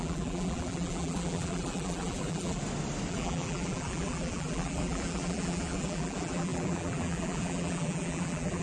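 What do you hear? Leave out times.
Volvo B8L double-decker bus's six-cylinder diesel engine running with a steady low drone as the bus pulls out.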